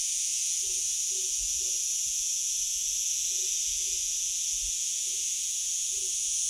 Pocinho, Portugal - Cigarras no Pocinho
O som de centenas de cigarras na are do Pocinho. Mapa Sonoro do Rio Douro. Hundreds of cicadas near Pocinho, Portugal. Douro River Sound Map
Vila Nova de Foz Côa, Portugal, 12 August 2010, 10:00